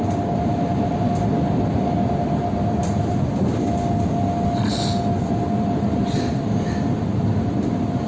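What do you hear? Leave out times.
Ivolga electric train heard from inside while running.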